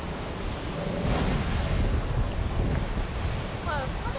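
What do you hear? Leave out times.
Waves breaking and washing over black basalt shore rocks, with wind buffeting the microphone; a steady, even rush of surf.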